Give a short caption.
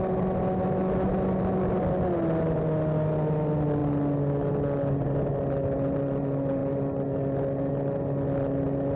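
Flying wing's electric motor and propeller running steadily with a clear buzzing pitch, heard from the onboard camera.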